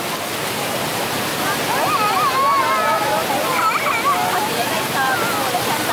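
Ground-level fountain jets gushing and splashing onto wet pavement in a steady hiss, with high-pitched children's voices calling out over it, busiest from about two to five seconds in.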